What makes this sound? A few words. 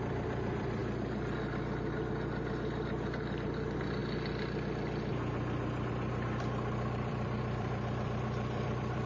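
boat engine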